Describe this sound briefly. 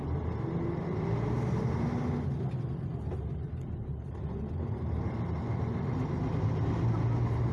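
Karosa LC735 coach's diesel engine running under way, heard from inside the cabin.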